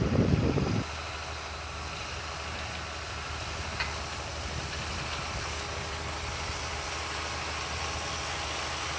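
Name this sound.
tractor engine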